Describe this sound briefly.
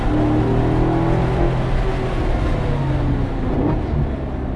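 Chevrolet C7 Corvette Grand Sport's 6.2-litre V8 heard from inside the cabin at track pace, its note rising as it pulls up through the revs and falling back as it lifts for corners, again and again over steady road and wind noise.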